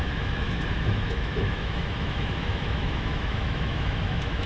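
Steady loud rushing noise of running aircraft systems and ramp equipment heard in a Boeing 737-700 cockpit, with a few faint clicks near the end as overhead-panel switches are flipped.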